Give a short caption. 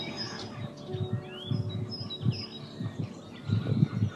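Birds chirping and calling.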